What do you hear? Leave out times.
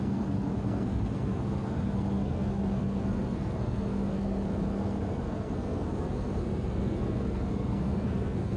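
Fire engine's diesel engine running steadily with a low hum.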